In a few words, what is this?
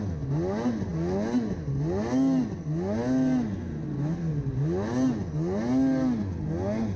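snowmobile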